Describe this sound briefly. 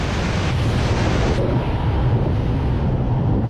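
Two short rising whoops from a spectator as a wingsuit flyer passes low overhead.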